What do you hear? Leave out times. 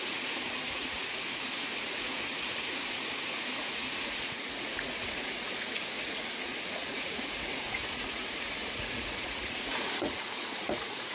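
Steady rush of a small forest stream.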